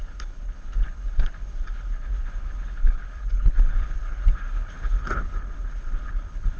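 Wind rumbling on the microphone beside an open boat on the water, with scattered knocks and clicks, the loudest about 1, 4 and 5 seconds in.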